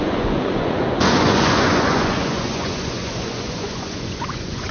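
Ocean surf washing up a sandy beach: a steady rushing hiss of breaking waves and foam, louder from about a second in and easing off toward the end.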